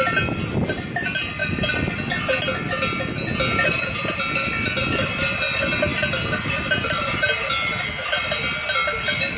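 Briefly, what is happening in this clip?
Many cowbells on a herd of walking cattle clanging together without pause, bells of many different pitches ringing over one another.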